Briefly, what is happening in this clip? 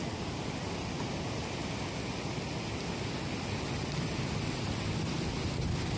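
Steady rush of canal water flowing at the barrage, an even, constant noise.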